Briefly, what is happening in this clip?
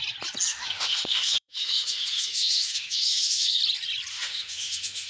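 Many birds chirping and calling over one another in a dense, continuous chorus of short high calls.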